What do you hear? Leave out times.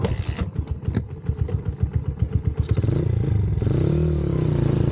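Small 100cc single-cylinder motorcycle engine running again just after a stall, idling with a lumpy, uneven beat.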